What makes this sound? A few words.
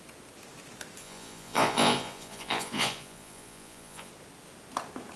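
pliers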